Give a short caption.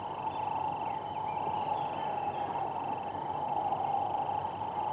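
Crickets chirping in repeated groups of short, rapid high pulses over a steady insect drone.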